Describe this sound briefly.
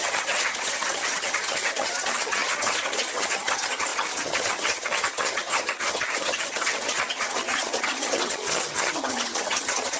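A crowd of children and adults applauding: many hands clapping fast and unevenly.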